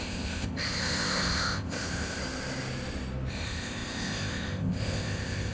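Elevator running between floors: a steady low hum under a hiss that breaks off briefly about every second and a half.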